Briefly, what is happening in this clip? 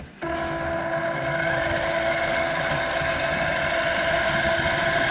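Remote-control toy car's electric motor and gears whining steadily as it drives.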